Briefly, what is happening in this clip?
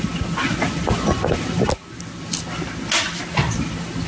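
Cardboard box crackling and knocking as a cat moves its head around inside it: scattered short, sharp clicks and crinkles.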